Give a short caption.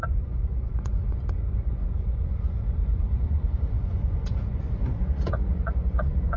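Low, steady rumble of an idling diesel truck engine.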